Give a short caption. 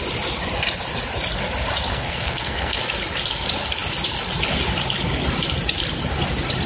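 Heavy rain pouring down steadily during a storm: a dense, even hiss of falling water with many small splashes of drops landing.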